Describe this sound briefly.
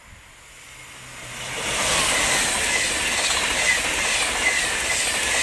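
SNCF TGV Duplex double-deck high-speed train passing through.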